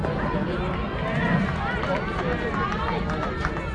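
Several high voices, likely young players, calling and chattering over one another and indistinct, over a steady low rumble.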